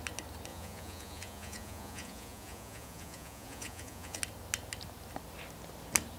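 Irregular sharp clicks and ticks from a bowstring serving jig as it is turned by hand around the string, winding on serving thread. The loudest click comes about six seconds in.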